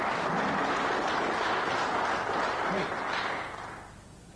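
Snooker audience applauding in the hall, a dense clapping that fades away about three and a half seconds in.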